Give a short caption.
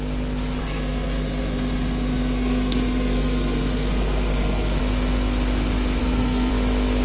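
Steady electrical hum over a hiss of background noise, slowly getting louder.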